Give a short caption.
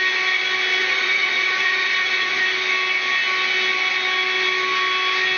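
Stick vacuum cleaner running steadily, a constant motor whine with several high, steady tones over a hiss of rushing air.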